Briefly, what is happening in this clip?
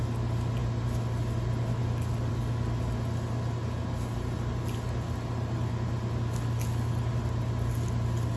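A steady low hum with faint scattered ticks and rustles from a cat batting a tinsel-and-pom-pom wand toy on a tile floor.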